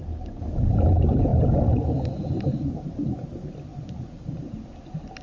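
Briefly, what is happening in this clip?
Scuba regulator exhaust bubbles from a diver breathing out, heard muffled through an action camera's waterproof housing underwater.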